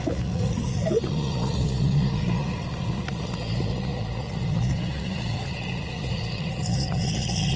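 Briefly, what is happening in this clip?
Massey Ferguson 185 tractor's four-cylinder diesel engine running steadily while it works a flooded paddy field.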